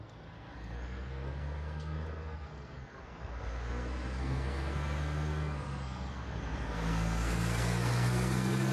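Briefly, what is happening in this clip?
A heavy vehicle's engine running, its low rumble shifting in pitch and growing louder.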